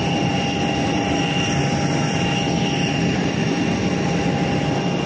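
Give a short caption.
Jet airliner engines running steadily: an even rushing noise with several steady high whines, unbroken throughout.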